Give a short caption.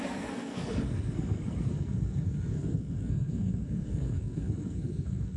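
Wind and water noise on a boat at sea.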